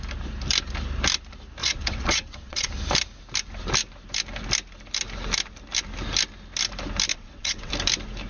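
Ratchet on a long extension clicking steadily, about two to three clicks a second, as it backs off the 21 mm nut that holds the shift cable to the automatic transmission's manual lever.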